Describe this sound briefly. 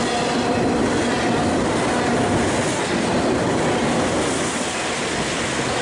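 BNSF double-stack container cars rolling past close by: a loud, steady rush of steel wheels on rail with clatter and a steady ringing squeal from the wheels.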